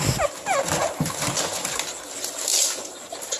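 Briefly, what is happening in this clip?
Pug puppies whining and yipping in a few short calls, with newspaper rustling and crinkling under their paws as they scramble about.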